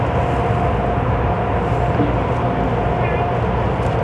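Steady interior hum of a stationary EMU500-series commuter train car with its doors open, carrying a faint steady whine from the onboard equipment.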